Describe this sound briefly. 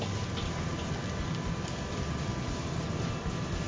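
Rice vermicelli sizzling in a carbon-steel wok over a gas wok burner, with the metal ladle scraping and clinking against the wok as it is stir-fried.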